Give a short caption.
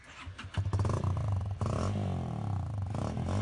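Motorcycle engine, the Hero Karizma ZMR's 223 cc single-cylinder four-stroke, heard through twin aftermarket Hayabusa-style silencers.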